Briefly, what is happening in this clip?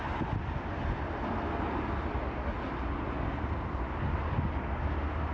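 Jet engines of taxiing twin-engine airliners, a Boeing 737-800 and an Airbus A320-family jet, running at taxi power as a steady rumble and rush, with gusty wind on the microphone.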